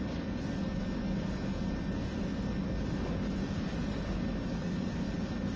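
Steady low hum and hiss of the room and recording, even and unchanging, with a faint rustle near the start.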